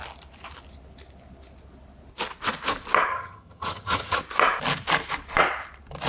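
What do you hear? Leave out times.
Chef's knife slicing a head of green cabbage thinly on a wooden cutting board: crisp cuts through the leaves, each stroke ending on the board, in runs of quick strokes broken by short pauses.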